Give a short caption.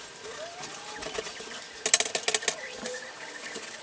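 A paint roller rolling wet paint onto a wall, faint, with scattered clicks.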